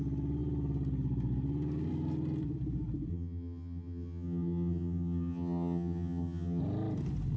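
Engine of a stripped, roll-caged Subaru Legacy off-road car revving hard as it drives through deep mud. The revs climb and fall repeatedly, easing off briefly about three and a half seconds in before rising again.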